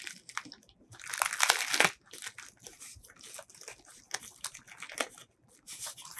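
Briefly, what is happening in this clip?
Close-miked eating of soft, creamy durian flesh: fingers pulling the pulp apart, and biting and wet chewing.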